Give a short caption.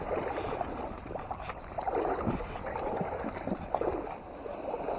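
River water flowing and gurgling: a steady rush with irregular bubbling swirls.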